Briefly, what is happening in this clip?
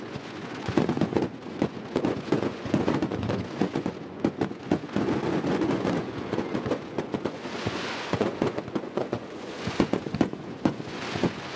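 Fireworks display barrage: many shells bursting in quick, overlapping succession, a dense run of bangs that starts suddenly and goes on without a break.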